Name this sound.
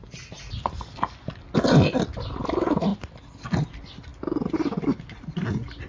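dog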